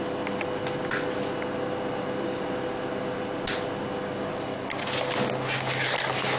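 Rocker power switch on the back of an Energy ACT SUB powered subwoofer clicking, once about three and a half seconds in and again about a second later. A low steady hum from the subwoofer then sets in. Rustling and clattering handling noise follows and is loudest near the end.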